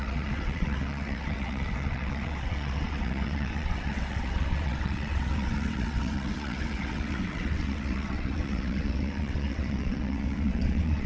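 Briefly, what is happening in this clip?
Ship's engine-room machinery running: a steady, unbroken drone with a strong deep rumble and a dense mechanical din over it.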